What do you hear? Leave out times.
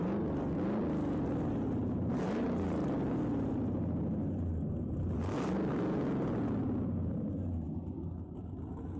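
The Dodge Charger-based Ice Charger movie car's engine running and being revved repeatedly, its pitch rising and falling.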